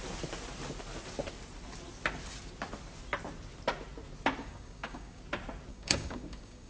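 Clock ticking steadily, about two sharp ticks a second, one tick louder than the rest near the end.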